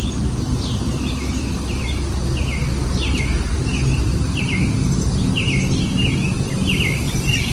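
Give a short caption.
Outdoor ambience: many small birds chirping and calling over a steady low rumble.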